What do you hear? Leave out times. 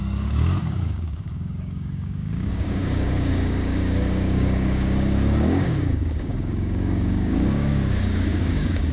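ATV engines running under load through a muddy rut, with the revs rising and falling several times.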